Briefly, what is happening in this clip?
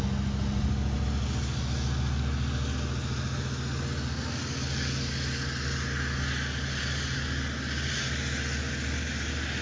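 Long Island Rail Road DE30AC diesel locomotive's engine running with a low drone.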